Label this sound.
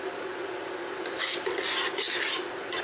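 spoon and saucepan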